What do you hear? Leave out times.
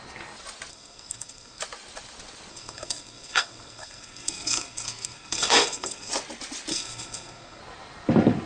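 Hands picking and scraping at the hub ring of a black plastic engine cooling fan, with crinkly scraping and scattered clicks and knocks of plastic on a workbench.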